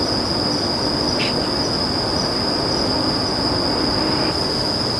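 Crickets trilling in one steady, high-pitched note.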